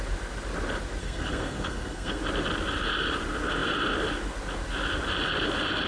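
Superpedestrian rental e-scooter in motion: a steady low rumble of wheels and wind, with a higher-pitched sound that swells and fades several times, louder in the second half.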